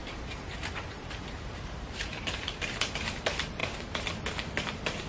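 A tarot deck being shuffled by hand: a quick, uneven run of light card clicks and flicks that starts about two seconds in.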